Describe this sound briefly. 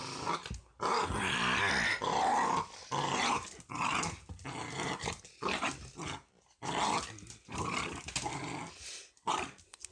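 A puppy growling in repeated short bursts while tugging on a rope toy: play growling in a game of tug-of-war.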